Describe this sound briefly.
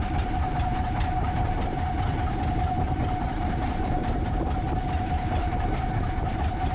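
A boat engine running steadily under continuous noise, with an unchanging whine held on one pitch throughout.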